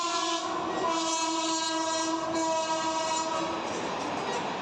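Electric locomotive's air horn sounding one long note, sagging slightly in pitch and dying away about three and a half seconds in, over the rush of an express train running through at speed; after the horn, the rushing noise and wheel clatter of the coaches go on.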